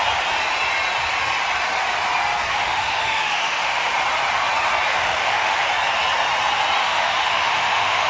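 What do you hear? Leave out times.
Live concert audience applauding and cheering, a steady dense clatter of clapping that holds at an even level throughout.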